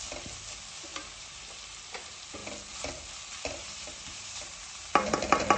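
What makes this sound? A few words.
frying vegetables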